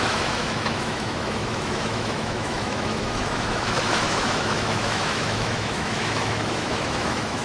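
A motorboat going by: a steady engine hum under the continuous rush and splash of water along the hull and its wake.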